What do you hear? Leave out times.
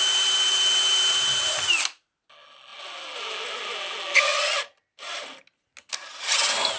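DeWalt XR cordless drill running while drilling into thick aluminum plate.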